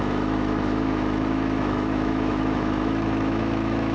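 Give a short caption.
A vehicle's engine idling at a steady pitch, running loud and unchanging throughout.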